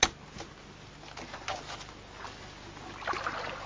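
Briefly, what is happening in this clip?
Cut willow branches rustling and crackling as they are handled and wired to wooden stakes, with scattered clicks and two sharp snaps.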